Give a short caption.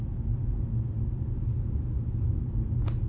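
Steady low rumble of a car heard from inside its cabin.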